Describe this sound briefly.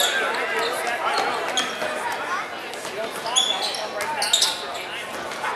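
A basketball bouncing on a hardwood gym floor during play, with many short sharp strikes, over spectators' voices echoing in a large gym.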